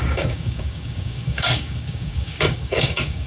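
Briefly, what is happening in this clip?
Scattered small clicks and taps of hand tools and screws on the metal parts of a KitchenAid stand mixer's head as a speed control plate's mounting screws are adjusted, over a low steady hum.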